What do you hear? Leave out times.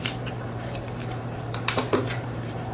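Plastic conditioner sachet crinkling as it is squeezed out over a plastic bowl, with a spoon scraping and clicking in the bowl. Irregular crackles and clicks keep on throughout, over a steady low hum.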